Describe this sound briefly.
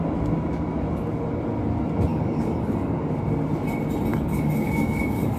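Interior running sound of an Alstom Citadis X05 light rail tram in motion: a steady rumble of wheels on rails with a motor whine, and a few louder thumps along the way.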